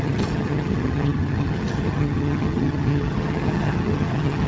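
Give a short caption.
CAT 320D excavator's diesel engine running steadily under hydraulic work as the machine swings and tracks.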